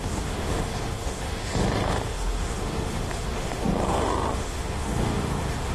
Sound effects > Animals
Cat Purring
Cat's purring Recorded with a phone.